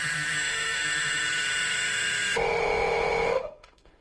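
Makita DMP180 18V cordless tyre inflator's compressor running with a steady high whine while pumping up a wheelbarrow tyre. Its tone changes about two and a half seconds in and it stops about a second later, having reached the set 30 psi.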